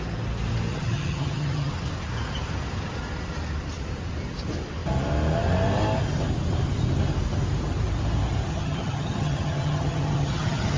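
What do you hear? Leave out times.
Road traffic noise: a steady hum of passing cars and other vehicles.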